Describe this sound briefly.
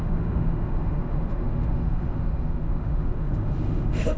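Car engine and tyre noise heard from inside the cabin while driving, steady throughout, with the engine note slowly shifting in pitch now and then.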